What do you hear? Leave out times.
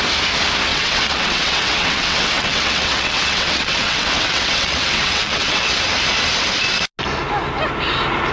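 Railway wagons rolling past close by, a steady loud rumble and rush of wheels on rail.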